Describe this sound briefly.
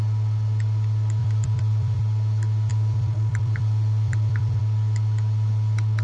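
Steady low hum of a running YG300 LED mini projector.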